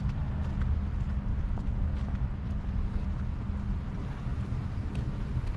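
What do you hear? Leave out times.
Steady outdoor noise of wind rumbling on the microphone over city traffic.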